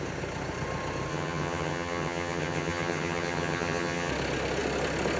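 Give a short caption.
Farm tractor's diesel engine running.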